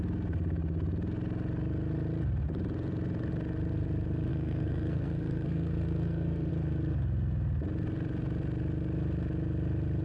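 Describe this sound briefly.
Yamaha Raptor 700R's single-cylinder four-stroke engine running under way.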